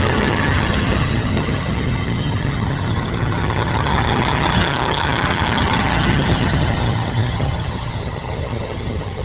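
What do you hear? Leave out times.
A diesel railcar train approaching and moving by on the track.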